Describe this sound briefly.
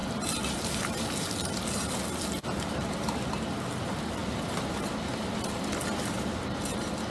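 Wire whisk stirring a runny batter of shiratamako (glutinous rice flour), sugar and water in a glass bowl: a steady, even stirring sound.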